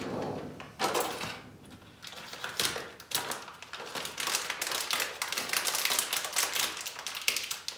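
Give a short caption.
A cocoa packet being opened and handled: a dense, irregular run of crinkling clicks and rustles from the packaging.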